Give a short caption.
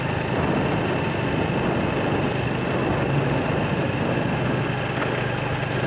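Motorcycle engine running at a steady speed while riding, with wind and road noise.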